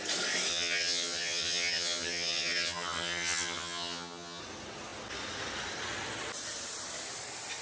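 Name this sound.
spray gun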